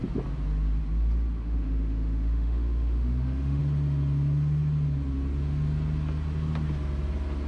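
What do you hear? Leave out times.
Jeep Wrangler engine running at low revs with a deep rumble.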